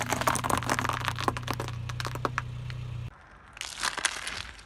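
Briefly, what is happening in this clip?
Car tyre rolling slowly over small objects and crushing them with crackling and sharp cracking, in several separate clips cut one after another. A steady low car-engine hum runs under two of the clips.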